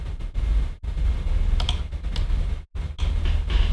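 A few separate clicks of a computer keyboard and mouse over a steady low hum, which drops out briefly twice.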